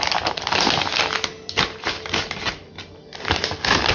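Crinkling and scraping as powdered sugar is scooped from its bag into a measuring cup.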